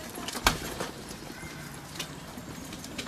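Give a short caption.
Footsteps on a brick-paved path: irregular hard clicks and scuffs of several people walking.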